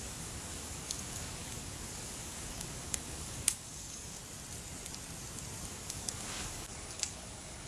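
Wood campfire crackling, with a few sharp pops (the loudest about three and a half seconds in) over a steady hiss.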